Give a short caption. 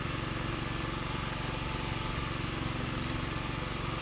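An engine idling steadily: a constant low hum that does not change in pitch or level.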